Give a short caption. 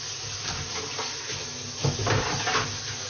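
Tap water running into a stainless-steel kitchen sink while dishes are washed by hand.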